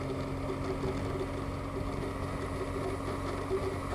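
Motorcycle engine running steadily while riding, heard from a helmet-mounted camera: an even drone with a constant low hum.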